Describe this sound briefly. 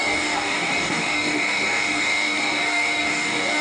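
Matterson electric lifting jacks running under a steam locomotive's frames: a steady mechanical whine made of several fixed tones.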